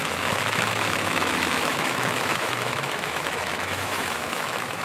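Steady outdoor noise with the low, even hum of a distant engine underneath.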